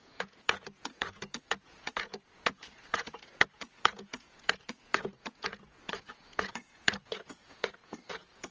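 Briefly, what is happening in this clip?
Hollow log sections being hollowed out by hand to make log beehives.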